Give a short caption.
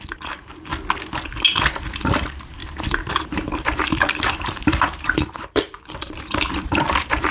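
Close-miked wet eating sounds: slurping thick, chewy sweet-potato glass noodles and spicy broth, with irregular smacking and chewing clicks.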